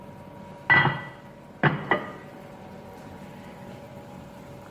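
Three ringing clinks of a spatula against a metal saucepan, the loudest about a second in and a close pair just under a second later. Beneath them, sugar syrup bubbles faintly at the boil.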